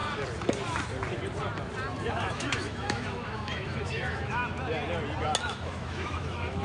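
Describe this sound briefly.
Chatter and calls of softball players and spectators in the background, with a few short, sharp knocks.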